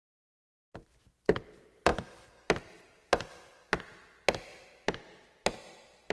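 A steady series of sharp knocks, evenly spaced a little under two per second, each ringing briefly, starting after about a second of silence.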